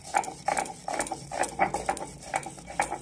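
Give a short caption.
Stone roller (nora) grinding mustard seeds and green chillies on a flat stone slab (sil).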